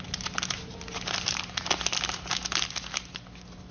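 Small thin plastic Ziploc-type bag crinkling as gloved hands open it and slide out a coin capsule. The crackling is densest from about one to three seconds in, then dies down.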